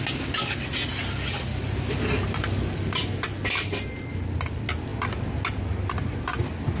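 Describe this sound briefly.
Metal spatula scraping and clinking against a steel wok as fried yellow noodles are stirred and scooped out, with an irregular run of sharp clinks over a steady sizzle.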